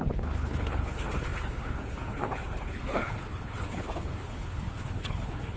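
Motorcycle engine running during a ride, with wind buffeting the microphone.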